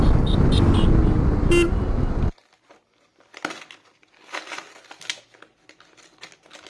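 Motorcycle riding noise with heavy wind on a helmet-mounted phone microphone and a short horn toot, cutting off abruptly about two and a half seconds in. After that, hands tear and open a cardboard parcel, with intermittent rustling and tearing of cardboard.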